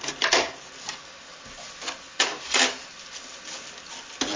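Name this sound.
sewing machine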